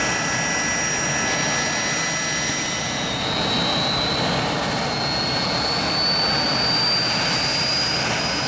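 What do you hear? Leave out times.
McDonnell Douglas MD-87 air tanker's twin rear-mounted Pratt & Whitney JT8D turbofans running at taxi power: a steady jet roar with high turbine whines.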